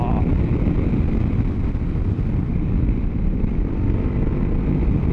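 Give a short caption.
Ducati Hyperstrada's L-twin engine running under way, its revs rising and falling, with heavy wind noise on the microphone.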